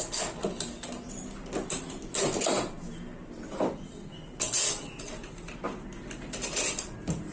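Scattered clicks and knocks from a wall fan's wire guard and parts being handled, irregular and sharp, the loudest about two and a half and four and a half seconds in.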